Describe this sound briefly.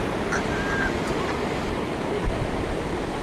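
Steady wash of ocean surf breaking on a sandy beach below.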